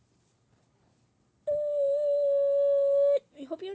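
A person's voice holding one long, steady high note for just under two seconds. It comes in about halfway through after a near-quiet start and cuts off abruptly, with speech following right after.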